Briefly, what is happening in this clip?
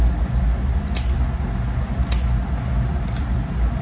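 Spring onion leaves being cut off one at a time.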